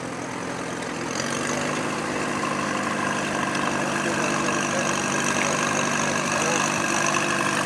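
Allis-Chalmers Model G tractor's small rear-mounted four-cylinder gasoline engine running steadily at low speed as the tractor drives past, growing louder about one and a half seconds in as it comes closer.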